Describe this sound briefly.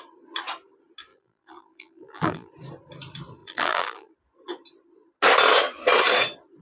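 Metal clinks and clatter of hand tools on a Honda 70 motorcycle engine crankcase as a bolt is turned with a long socket bar.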